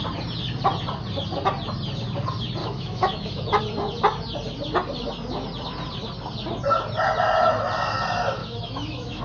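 Chickens: many quick high chirps and clucks, with a rooster crowing about seven seconds in. A low steady hum with a rushing noise builds up near the end.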